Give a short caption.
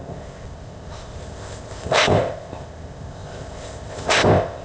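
Titleist 716 AP2 iron (Aldila DVS 65R graphite shaft) striking golf balls off a hitting mat into a simulator screen.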